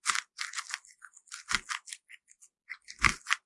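Guinea pig biting and chewing kernels off an ear of corn on the cob: a run of irregular crisp crunches, the loudest a little after three seconds in.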